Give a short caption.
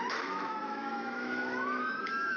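Two or more police car sirens wailing out of step, their slow rising and falling sweeps overlapping.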